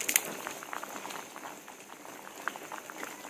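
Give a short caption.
Sinigang broth simmering in a stainless steel pot full of kangkong leaves: a faint, steady bubbling crackle.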